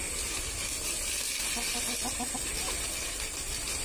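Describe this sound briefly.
Hens clucking.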